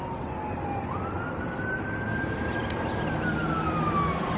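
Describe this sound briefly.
A siren wailing in a slow cycle: a quick rise to a held high note.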